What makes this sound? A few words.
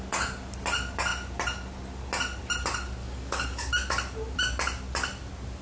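dog claws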